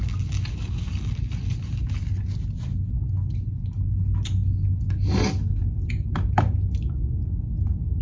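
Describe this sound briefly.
Close-miked chewing and crunching of raw carrot sticks, with sharp crunches scattered throughout.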